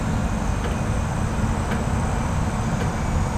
Risiera di San Sabba, Trieste, Italy - drops